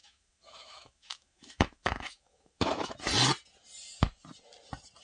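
Handling noise as a stamped-steel AKM receiver is moved about on cardboard: a soft rustle, several sharp knocks, and a longer scraping rub about three seconds in.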